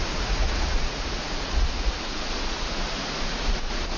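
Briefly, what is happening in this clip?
Wind buffeting the microphone: a steady rushing noise with an uneven, gusting low rumble.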